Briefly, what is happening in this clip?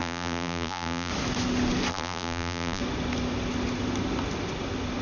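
Scattered faint rustles and light clicks of a rubber resistance band being threaded through and looped around a kettlebell's handle, over a faint steady hum.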